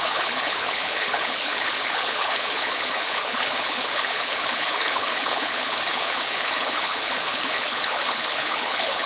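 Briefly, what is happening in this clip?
Shallow, rocky stream running over stones and small drops, a steady, even rush of water.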